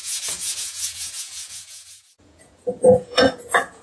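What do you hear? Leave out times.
A gloved hand rubs or sands a rusty steel knife blade resting on a wooden block, in a run of quick back-and-forth scraping strokes.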